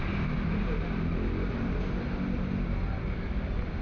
Shuangcheng St., Taipei City - Walking across the different streets
Walking across the different streets, Environmental sounds, Motorcycle sound, Traffic Sound, Binaural recordings, Zoom H4n+ Soundman OKM II
Zhongshan District, Taipei City, Taiwan, 6 February 2014, 18:28